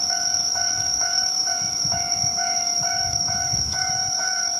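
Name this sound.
crossing bell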